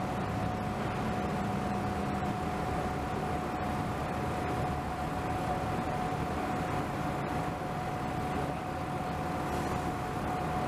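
Steady drone of heavy machinery with a constant whine held at one pitch, running evenly without breaks.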